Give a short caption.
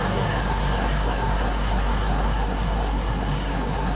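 Diesel train engines running steadily at idle, with a low, even hum.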